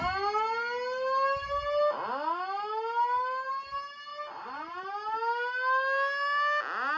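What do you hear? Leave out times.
Simplex voice evacuation speakers sounding the whoop alert tone.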